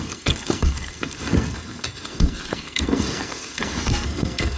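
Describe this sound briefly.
A pickaxe striking packed earth and rubble in irregular blows, with stones and dirt clattering.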